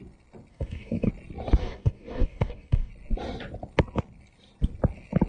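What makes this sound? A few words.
stylus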